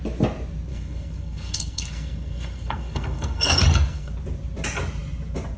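Light metal clinks and knocks as a metal orthosis stirrup is handled and set into the jaws of a cast-iron bench vise, with one louder metallic knock a little under four seconds in.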